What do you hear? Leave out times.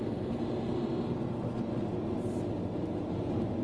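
Steady engine and tyre noise heard inside a car's cabin while cruising on a motorway, with a low, even hum.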